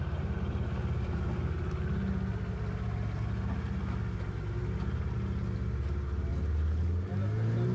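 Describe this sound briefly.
Small boat's outboard motor running steadily under way.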